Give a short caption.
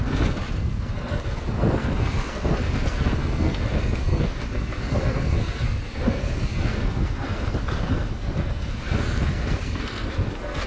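Wind buffeting the camera microphone while riding a mountain bike on dirt singletrack, mixed with tyre rumble and many short rattling clicks and knocks from the bike over the rough ground.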